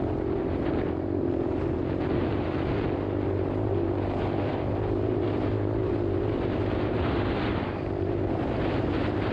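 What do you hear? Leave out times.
A 125cc dirt bike engine running while the bike is ridden, its revs wavering up and down with the throttle.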